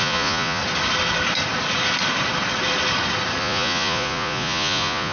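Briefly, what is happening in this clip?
Steady mechanical noise of a stone-crushing plant running, with its conveyor belts carrying gravel.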